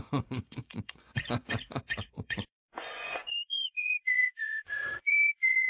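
A quick, dense clatter of clicks for about three seconds, then a short hiss, then a whistled tune of short notes stepping downward that ends on one long held note.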